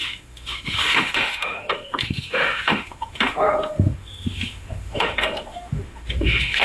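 Rubber vacuum hoses and their plastic fittings being pulled off and handled by hand: irregular clicks, knocks and rustling.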